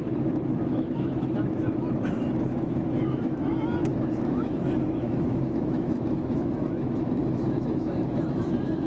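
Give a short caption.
Steady drone of a jet airliner's engines and rushing air heard from inside the passenger cabin during descent, holding an even level, with faint light ticks over it.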